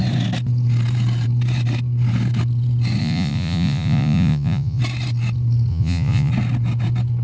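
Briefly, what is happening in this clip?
Wood lathe running with a steady hum while a gouge cuts a spinning shoestring acacia crotch bowl blank, with uneven scraping as the shavings come off.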